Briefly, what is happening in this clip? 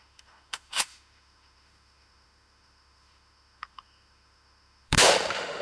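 Light metallic clicks and clacks of a Galil-pattern 5.56 rifle being worked by hand while clearing a failure to feed.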